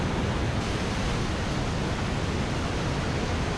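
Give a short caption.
Rushing whitewater of a mountain waterfall and cascading creek, heard up close as a loud, steady, unbroken rush; the creek is running high with melting snow.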